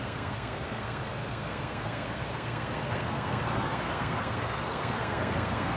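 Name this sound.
traffic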